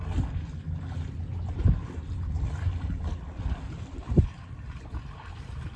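Wind buffeting the microphone: a low rumble that swells briefly about one and a half seconds in and again about four seconds in.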